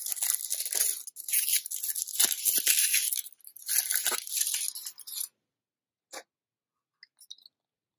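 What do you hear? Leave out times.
Thin foil wrapper of a Kinder Surprise chocolate egg being peeled off.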